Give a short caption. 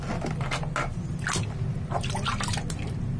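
Water dripping and splashing, with irregular small clicks and taps, as the parts of a plastic faucet are cleaned of mineral grit.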